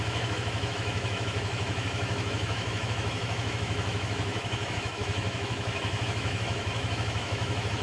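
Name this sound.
scooter engine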